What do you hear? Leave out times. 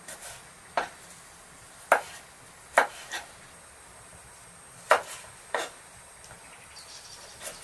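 Kitchen knife chopping carrots on a wooden cutting board: single sharp chops at irregular intervals.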